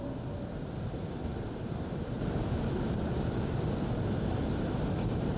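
Steady low rushing background noise picked up by the open microphone, slowly growing louder, with no voice in it.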